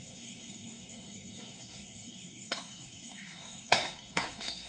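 Badminton rackets striking a shuttlecock during a rally: a single sharp hit about two and a half seconds in, then a quick run of hits near the end, the first of them the loudest. Crickets chirp steadily in the background.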